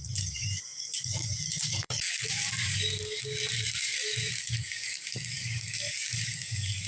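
Suji (semolina) dosa batter sizzling on a hot tawa, a steady hiss that sets in about one and a half seconds in, after a few sharp clicks.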